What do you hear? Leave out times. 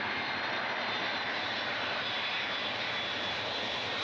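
Boeing 747 jet airliner on final approach with its landing gear down: its four engines running with a loud, steady rush and a high whine.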